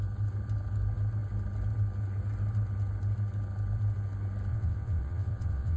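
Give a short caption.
Small metalworking lathe running steadily with a low hum.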